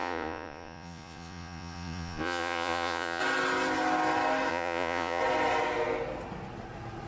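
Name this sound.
train horn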